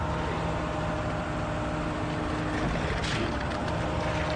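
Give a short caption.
Ready-mix concrete truck's engine running hard to turn the drum while it discharges concrete down the chute.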